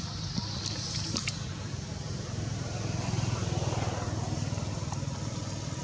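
A steady, low engine hum, like a motor vehicle running nearby, with a few faint clicks about half a second in.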